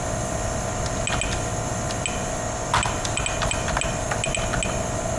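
Computer keyboard typing: about a dozen separate keystrokes at an irregular pace, some in quick little runs.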